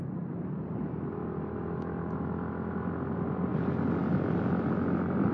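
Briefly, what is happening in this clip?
Vehicle driving along the road: continuous engine and road noise.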